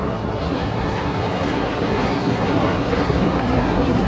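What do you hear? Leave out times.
Explosive demolition of a 17-storey prefab concrete-panel tower block.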